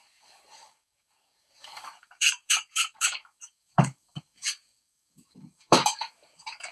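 Handling noises as an electric iron is lifted off the fabric and set aside: a quick run of clicks and rustles, then two knocks about two seconds apart.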